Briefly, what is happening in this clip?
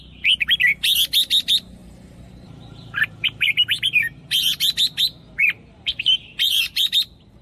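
Red-whiskered bulbul singing.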